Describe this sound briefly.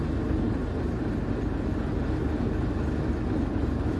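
A river tour boat's engine running steadily under way. It swells briefly.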